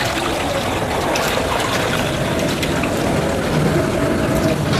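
Water pouring out of a plastic bag and splashing on a concrete floor, a steady wash of running water with small splashes and crinkles.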